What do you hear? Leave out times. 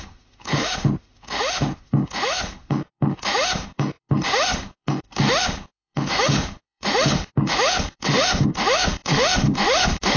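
A recorded rasping sound, like a zip or a scrape, repeated as separate strokes in a steady rhythm, each with a gliding pitch.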